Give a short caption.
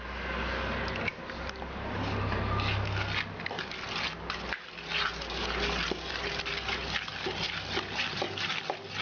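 Wooden spoon beating thick cake batter of butter, sugar and eggs in a metal bowl: a fast, continuous run of scraping and knocking strokes, wood against metal.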